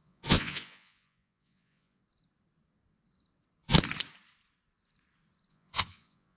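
Ruger 10/22 .22 LR rifle fired three times, a few seconds apart, the last shot shorter and quieter, over a steady high chirring of crickets.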